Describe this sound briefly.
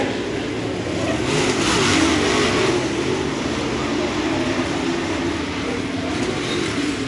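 Dirt super late model race cars' V8 engines running together around the oval, louder each time cars come past.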